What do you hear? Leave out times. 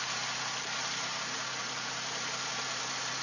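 Car engine idling steadily.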